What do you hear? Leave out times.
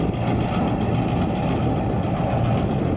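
Victorian Railways T-class diesel locomotive T334 running past at low speed, its diesel engine giving a steady hum.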